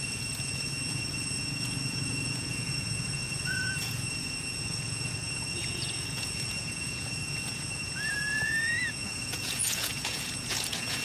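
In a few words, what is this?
monkey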